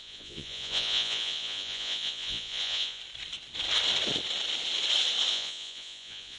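Skis hissing and scraping over groomed, packed snow at speed, the hiss swelling and fading in waves as the skier turns. A few brief low rumbles of wind on the microphone run underneath.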